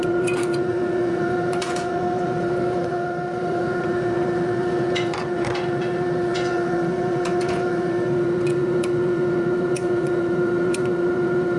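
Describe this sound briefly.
A vacuum-type dust-collection motor runs with a steady hum while metal and wooden table-saw parts are handled, with scattered clicks and knocks.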